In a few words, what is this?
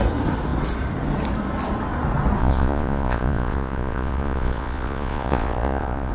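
street traffic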